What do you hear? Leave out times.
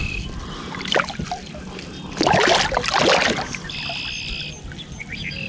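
Hooked white bass splashing at the water's surface beside a kayak as it is grabbed and lifted out by hand: a few short splashes.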